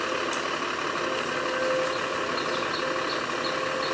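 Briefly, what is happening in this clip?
Steady outdoor background hum.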